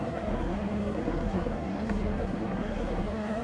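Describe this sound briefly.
Diesel train engine idling at a station platform, a steady hum with constant droning tones.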